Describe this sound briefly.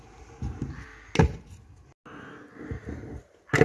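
Stunt scooter rolling on asphalt.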